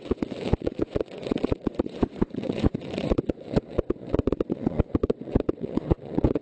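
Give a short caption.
Fireworks going off at close range: a dense, unbroken run of rapid bangs and crackles as fountains, rockets and aerial shells fire together.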